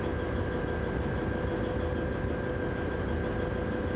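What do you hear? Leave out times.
Komatsu 830E haul truck's diesel engine idling steadily, with constant high tones riding over the rumble.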